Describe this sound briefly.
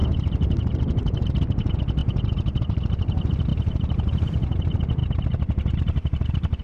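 A boat engine running steadily and loudly, heard from on board, with a rapid even pulse and a steady high whine on top.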